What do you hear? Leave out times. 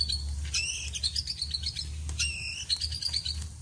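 Wild birds chirping and calling.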